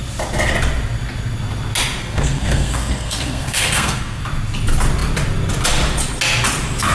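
A key being worked in a door lock and the lever handle rattled, giving an irregular series of sharp metallic clicks and rattles.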